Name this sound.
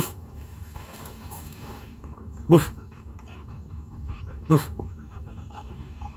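dog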